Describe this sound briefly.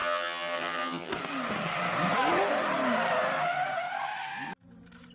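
A Volkswagen Beetle rally car's air-cooled flat-four engine, revving hard and rising and falling in pitch as the car passes at speed on a gravel road, with tyre and gravel noise.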